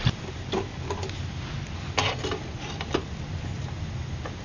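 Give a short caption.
A few scattered sharp metallic ticks over a steady low rumble, as an iron ladle is heated in the open flame of a kerosene wick stove.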